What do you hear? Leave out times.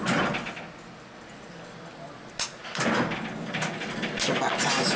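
Sounds inside an old Westinghouse elevator car: button presses and sharp mechanical clicks, with intermittent door and machinery noise.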